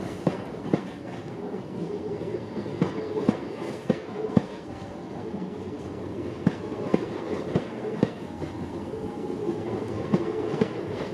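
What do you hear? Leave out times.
Southeastern Class 465 Networker electric train running past along the platform, a steady rumbling drone with wheels clicking irregularly over rail joints.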